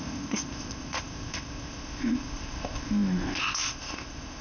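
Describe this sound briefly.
Wooden coloured pencils clicking and clattering against each other as they are set down and picked out of a pencil holder. A few light clicks come first.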